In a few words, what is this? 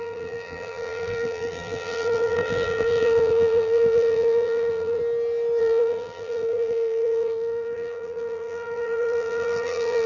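warning siren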